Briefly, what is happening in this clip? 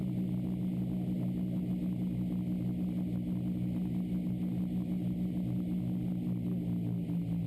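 Cessna 310R's twin six-cylinder engines heard from inside the cabin, droning steadily at low power on short final, the pitch easing slightly down.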